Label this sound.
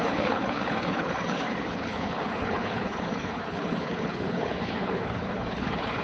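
helicopter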